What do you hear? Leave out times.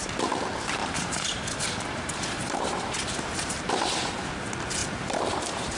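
Tennis ball in a rally on a hard court.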